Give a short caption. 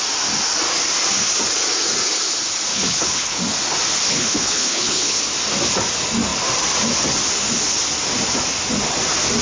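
Somerset & Dorset 7F 2-8-0 steam locomotive pulling away with its cylinder drain cocks open, a loud, steady hiss of steam.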